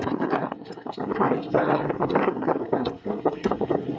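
Wind buffeting the microphone, with irregular rustling and knocks from walking through grass and brush.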